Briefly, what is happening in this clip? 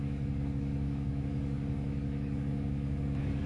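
A small boat's motor running steadily with a low, even hum.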